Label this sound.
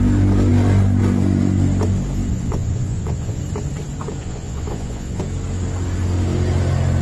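engine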